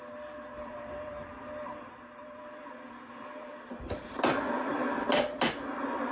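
Marconi CSR-5 shortwave receiver hissing from its speaker with a faint steady tone while tuned to WWV on 10 MHz. About three and a half seconds in, its band range switch is turned and clicks sharply three times, after which the hiss of the new band carries on.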